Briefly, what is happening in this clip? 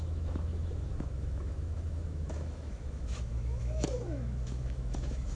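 Tennis ball struck by rackets on a clay court: a few sharp pops spread through, over a steady low rumble that dominates the sound.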